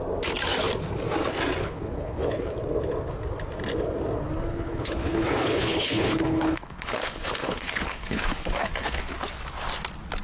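Wreckage of a crashed RC Boeing 787 model being handled and then stamped on. A stretch of rustling and scraping leads into a run of sharp crackles and snaps from about six and a half seconds in, as the broken airframe is crushed underfoot.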